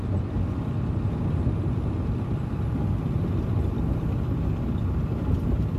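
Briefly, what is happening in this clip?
Ford Cargo 712 diesel light truck on the move, heard from inside the cab.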